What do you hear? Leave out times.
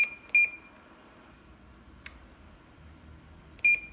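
GME TX3620 UHF radio beeping as its front-panel buttons are pressed: four short high-pitched key beeps.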